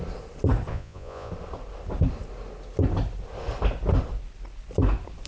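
About six short, quiet knocks and clicks, spread a second or so apart, from the MGB gear lever being moved through the gears by hand with its greased rubber gaiter.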